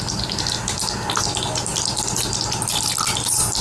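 Thick curry simmering in a steel kadai: faint, irregular little pops and plops of bubbles breaking at the surface.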